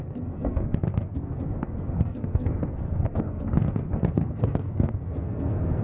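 Fireworks display: a dense, continuous run of bangs and crackles from aerial shells bursting, over a steady low rumble.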